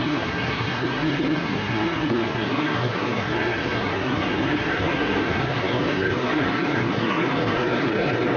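Heavy rain pouring down, a steady loud rushing noise with a faint constant hum underneath.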